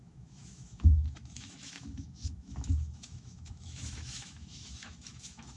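Pages of a thick handmade junk journal being turned by hand: paper rustling and sliding, with soft thumps as the stitched pages flop down, the loudest about a second in and another about two and a half seconds in.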